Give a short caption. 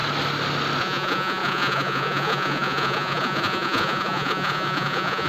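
Industrial Juki sewing machines for woven polypropylene bulk bags running with a steady, unbroken motor hum and whirr.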